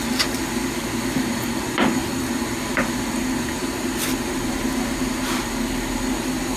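Knife cutting raw pork on a wooden cutting board: a few sharp knocks of the blade against the board, the loudest about two seconds in, over a steady low hum.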